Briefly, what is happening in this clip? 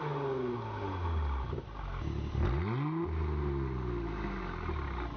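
Mercedes-AMG GLC43 Coupe's twin-turbo V6 revved repeatedly while standing still, through an Armytrix cat-back exhaust with its valves open.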